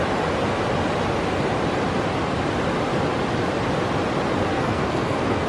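Fast mountain stream rushing over boulders: a loud, steady rush of white water.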